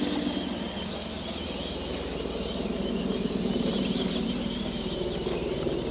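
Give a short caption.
Electric motor and gears of a radio-controlled 6x6 Mercedes scale truck whining as it drives over dirt and dry leaves, the whine rising and falling in pitch with the throttle, over the rustle and crunch of the tyres in the leaf litter.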